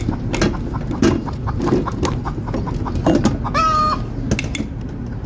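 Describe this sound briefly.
Domestic chickens clucking in a coop.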